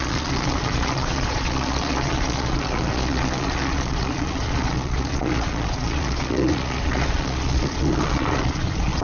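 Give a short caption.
Wooden spoon stirring thick bulgur pilaf in a pot, giving a run of soft knocks and scrapes against the pan over a faint steady background.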